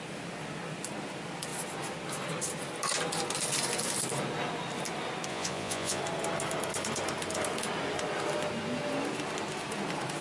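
Scattered light clicks, taps and scratches of a pointed hand tool scraping and tapping on a spray-painted picture. A sharper click about three seconds in is followed by a brief hiss.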